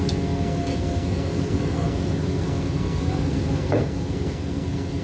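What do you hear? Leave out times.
Steady low drone of a fishing boat's engine running, with a few steady tones in it. Scattered light knocks from a blade cutting into a tuna on the deck.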